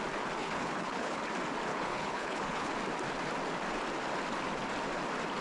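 Shallow, rocky mountain stream rushing steadily over a riffle of cobbles and boulders, heard close from right in the water.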